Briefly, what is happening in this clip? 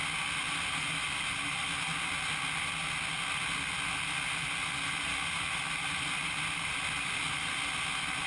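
Single-engine light aircraft's propeller engine running steadily in flight, heard from outside the airframe with air rushing past. Its pitch and loudness stay constant throughout.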